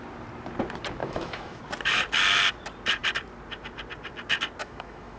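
Footsteps and handling noise in an empty tiled room: scattered clicks and knocks, with a louder rattling clatter about two seconds in and a quick run of small clicks a second later.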